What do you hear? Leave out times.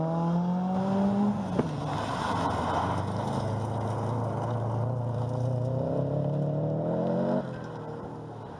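Rally car engines revving hard as the cars accelerate through corners, several passes in turn.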